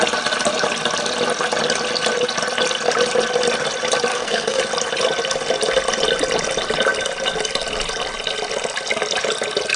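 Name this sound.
running water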